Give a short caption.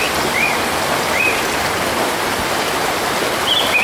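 Steady rush of flowing river water.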